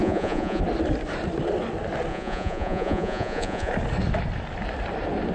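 Mountain bike rolling fast over a loose gravel and stone track: a steady rough noise of tyres on gravel with small rattles and knocks from the bike, mixed with wind on the microphone.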